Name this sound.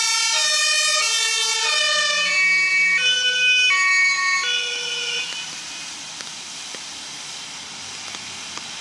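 siren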